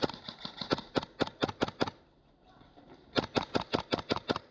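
Gas-blowback airsoft gun firing quick semi-automatic shots, about five a second: a string of about a dozen, a pause, then a second string of about eight.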